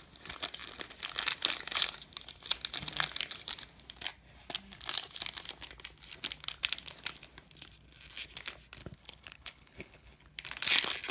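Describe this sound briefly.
Foil wrapper of a Panini Diamond Kings baseball card pack being torn open and crinkled by hand.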